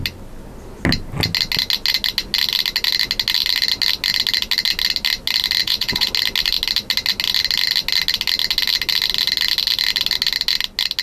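Radiation detector clicking rapidly, each click a short high-pitched beep. The clicks start sparse about half a second in and quickly build to a dense, continuous stream as the detector sits over a radioactive sample, a high count rate. The clicks fade out near the end.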